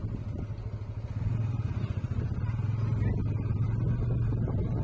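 Motorcycle engine running as the bike is ridden along a road, a steady low engine note that gets louder about one and a half seconds in.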